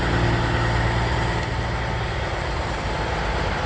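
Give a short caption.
Diesel engines of semi trucks running as the tractor-trailers pass one after another, a steady loud drone.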